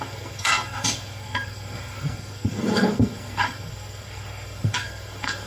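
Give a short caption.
Steel tire irons clinking and knocking against a steel wheel rim and tire bead as a large tire is levered off the rim.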